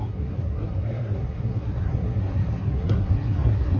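Outdoor ambience with a steady low rumble. A brief faint voice comes about a second in, and a single faint tap about three seconds in.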